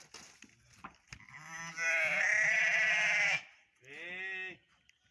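Sheep bleating close by: one long, loud, wavering bleat about one and a half seconds in, then a shorter bleat right after. Faint scuffling comes before the bleats.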